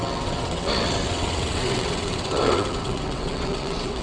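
A BMX bike rolling across a tiled floor, its rear hub's freewheel ticking as it coasts, over a steady indoor hum.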